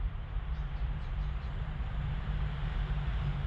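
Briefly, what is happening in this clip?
Class 66 diesel locomotive, with its two-stroke V12, approaching and passing at speed with an intermodal container train.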